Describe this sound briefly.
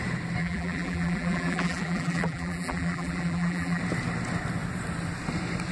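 Cabin noise of a Boeing 767-300ER taxiing: a steady hum and rush from its GE CF6-80C2B6 engines at taxi power and the cabin air, heard from inside the cabin.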